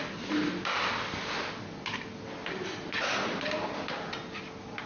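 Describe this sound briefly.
A metal spoon and spatula scraping and clicking against a glass mixing bowl as thick cake batter is folded from the bottom to the top, in irregular strokes.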